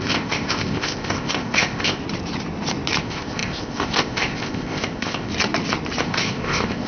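A deck of divination cards shuffled by hand: a faint, irregular run of soft card clicks and slaps, with one sharper snap about six and a half seconds in.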